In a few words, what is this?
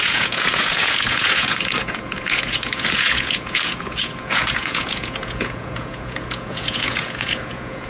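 plastic bag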